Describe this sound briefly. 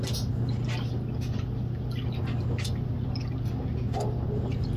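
Muddy water pouring and splashing from a plastic gold pan into a tub of water while panning, with scattered drips and small splashes over a steady low hum.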